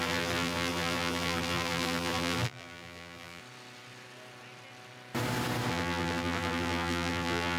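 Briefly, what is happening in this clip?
Hot-air balloon being inflated: a steady loud droning.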